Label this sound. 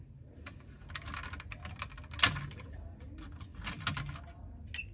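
toy car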